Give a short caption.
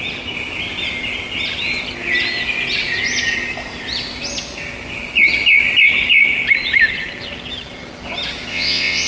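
Small birds chirping in repeated bursts of quick, high notes, over a faint steady hum.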